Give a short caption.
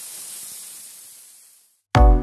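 Prestige pressure cooker letting off steam through its weight valve: a steady hiss, heard as two separate whistles.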